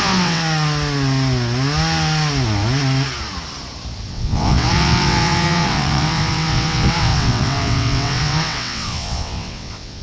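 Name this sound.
chainsaw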